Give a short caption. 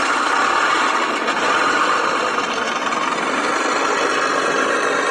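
Engine-sound module in an electric-converted P-51 Mustang model, playing a simulated piston aircraft engine through a small onboard speaker over the E-flite 110 electric motor and propeller.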